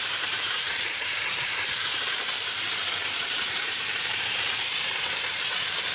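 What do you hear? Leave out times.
Steam jetting from the nozzle of a car steam-wash machine: a loud, steady hiss that goes on without a break.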